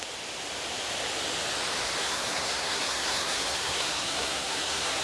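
Water cascading down the stone steps of a stepped dam spillway: a steady rushing that grows louder over the first couple of seconds, then holds even.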